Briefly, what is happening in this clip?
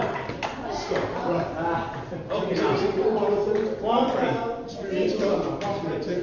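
Table tennis balls clicking off bats and tables, with overlapping rallies at several tables giving a continuous, irregular patter of hits. Voices chatter underneath.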